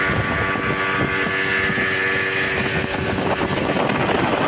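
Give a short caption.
Motorboat engine running steadily under way, a constant drone with wind buffeting the microphone.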